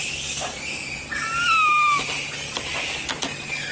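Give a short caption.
Young macaques in a tree giving short, high squeaky calls, three of them, against a steady high hiss, with a few sharp clicks from the branches.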